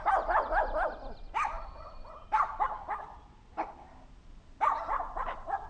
La Barriada B, La Cuesta, Santa Cruz de Tenerife, Spanien - perros pequeños
Little dogs doing their protecting dialog.